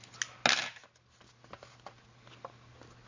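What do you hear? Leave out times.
Paper rustling and crinkling in short, irregular bursts as a paper envelope is handled and opened and stickers are pulled out, with occasional taps and clicks.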